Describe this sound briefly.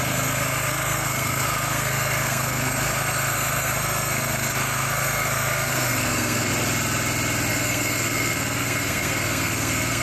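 Small engine of a Sungdo tracked aerial work platform (the engine newly replaced) running steadily while the boom is raised.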